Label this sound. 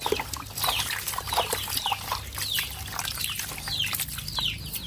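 birds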